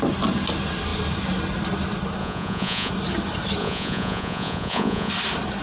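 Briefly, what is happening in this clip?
Curry simmering in ghee in a steel pot.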